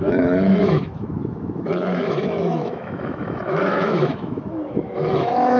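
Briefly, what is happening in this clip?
Two male lions roaring. Two separate long roars fall in pitch.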